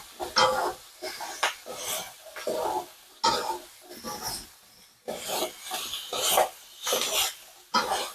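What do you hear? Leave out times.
Two red spatulas tossing and stirring sliced bell peppers and onions in a wok: fairly quiet, irregular scrapes and soft knocks of the spatulas against the pan, stroke after stroke with short pauses.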